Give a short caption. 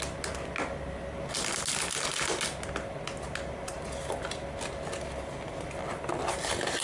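Crinkling plastic packaging as a small toy-block kit bag is opened and its inner bag of plastic pieces handled, in a long busy stretch of rustling and crackling.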